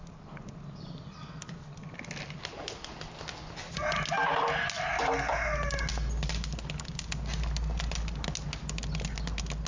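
A rooster crows once, about three and a half seconds in. Through the second half, burning wood in a grill's firebox crackles sharply and often over a low steady rumble.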